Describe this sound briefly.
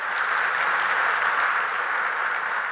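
Audience applauding.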